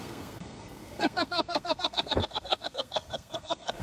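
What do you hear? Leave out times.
Ocean surf rushing on the shore.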